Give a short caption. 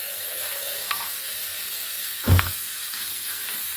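Kitchen tap running a steady stream of water into a plastic bowl of small eggplants soaking in water, a steady splashing hiss.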